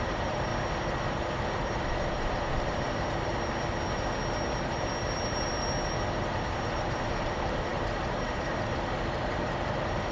Unnamed Road, Ottmarsheim, Frankreich - Nach der Beladung mit Kies
Kurz nach der Beladung mit Kies. Rheinfrachter / Vogelstimmen
Ottmarsheim, France, 6 May 2019